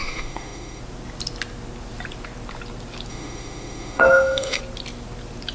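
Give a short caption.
Potato starch and water being stirred in a glass mixing bowl.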